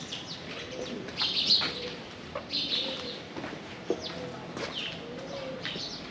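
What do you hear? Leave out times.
Pigeons cooing repeatedly, with small birds giving short high chirps over them.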